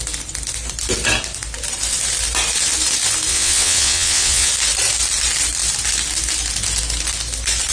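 A steel spoon stirring cooked rice and ground peanut-and-sesame powder in a black kadai, scraping and clicking against the pan. It grows busier and louder in the middle.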